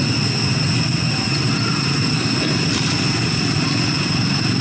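Steady background rumble with a thin, steady high-pitched whine above it. Neither changes; there are no distinct calls or knocks.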